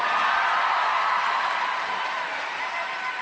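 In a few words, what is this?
audience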